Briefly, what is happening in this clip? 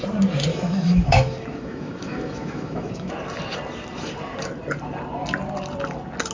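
Metal spoon clinking and scraping against a frying pan, with chewing of kimchi fried rice between spoonfuls.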